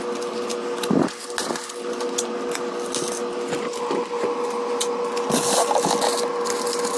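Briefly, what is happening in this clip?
Fast-forwarded handling sounds of reflective bubble-foil insulation being wrapped around a battery and taped.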